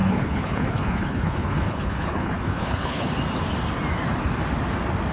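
Steady outdoor rumble of wind and distant city traffic ahead of a rainstorm, with no rain falling yet.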